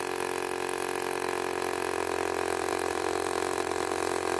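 Corded drill boring into a concrete step with a masonry bit, running steadily under load with an even motor whine over a rough grinding noise.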